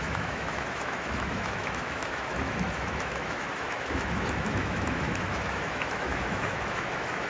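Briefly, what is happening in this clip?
Large stadium crowd applauding, a steady, unbroken wall of clapping.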